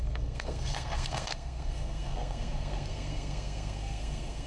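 Inside a 2015 Renault Sandero 1.6 moving slowly: a steady low rumble of engine and tyres on a rough, muddy, broken road. Several sharp clicks or knocks come in the first second and a half.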